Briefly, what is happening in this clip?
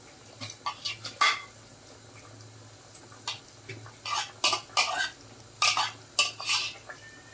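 Metal spoon scraping and clinking against a ceramic bowl, short sharp strokes in irregular clusters with pauses between, as food is pushed off the bowl. A faint steady low hum lies underneath.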